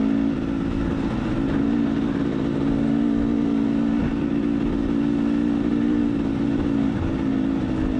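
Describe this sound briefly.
KTM 300 XC-W two-stroke single-cylinder dirt bike engine running under load on a rough trail, its pitch rising and falling with the throttle.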